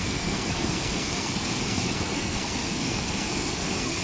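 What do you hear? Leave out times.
Muddy floodwater of the Kaveri river rushing and churning through rapids, a steady rush of water noise.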